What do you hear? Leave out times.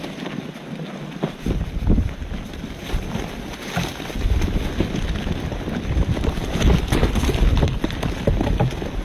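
Wind buffeting the microphone.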